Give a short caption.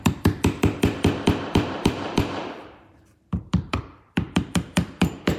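Small hammer tapping a nail into the glued corner joint of an antique wooden clock-case frame.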